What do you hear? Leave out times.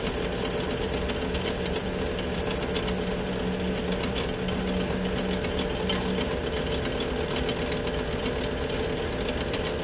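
Metal lathe running steadily while a boring bar cuts the bolt-nose counterbore into the threaded tenon of a Remington 700 barrel.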